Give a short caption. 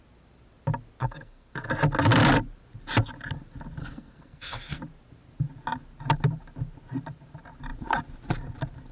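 Flintlock musket being handled, heard through a camera mounted on the gun: a run of clicks, knocks and scrapes.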